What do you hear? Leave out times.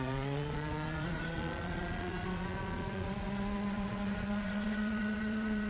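Rotax Max 125cc two-stroke kart engine heard onboard at speed.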